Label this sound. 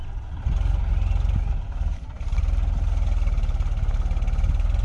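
tractor engine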